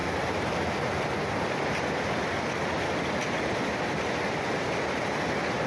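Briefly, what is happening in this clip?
Steady rushing of a river in flood, a fast muddy torrent running high after heavy rain.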